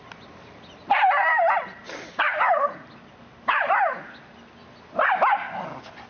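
Dogs play-barking as they wrestle: four high, wavering barks over about five seconds, the first about a second in.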